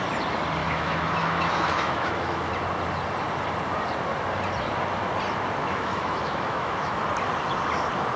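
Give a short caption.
Distant jet airliner on the runway, an Embraer regional jet, heard as a steady hiss, with small birds chirping faintly now and then.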